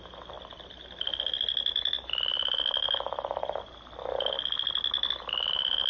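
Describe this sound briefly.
Frogs calling over and over.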